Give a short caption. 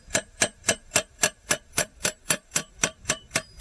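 Hammer tapping a steel chisel against an iron pharsa (axe) head, each blow a sharp metallic clink with a ringing note.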